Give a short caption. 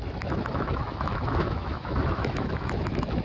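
Express train running at high speed in heavy rain: a steady rumble of wheels on rail dotted with sharp, irregular clicks, with wind buffeting the microphone. A goods train is passing on the next track.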